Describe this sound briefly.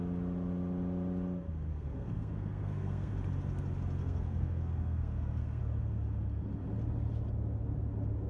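Loud straight-piped exhaust of a 3rd-generation Toyota 4Runner running with no muffler, heard from inside the cab. It idles low.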